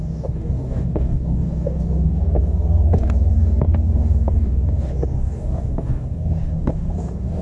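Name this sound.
engine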